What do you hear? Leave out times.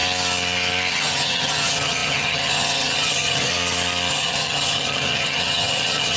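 Backpack brush cutter engine running at high speed while cutting tall grass.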